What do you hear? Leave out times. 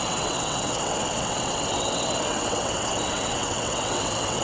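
Steady chorus of crickets and other insects, a high continuous buzzing with one insect chirping in a regular pulse.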